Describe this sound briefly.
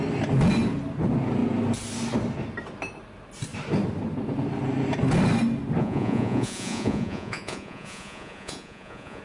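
A metal-forming press running with a steady low hum.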